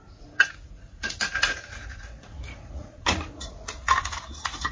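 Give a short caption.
Plastic toy food clicking and tapping against a plastic cutting board under a plastic toy knife.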